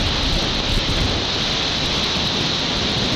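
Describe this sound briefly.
Steady, loud rushing of class 4 whitewater rapids heard from a kayak running them, with no break.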